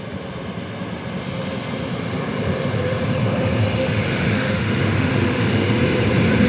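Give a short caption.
PKP EN57AL electric multiple unit passing along the platform.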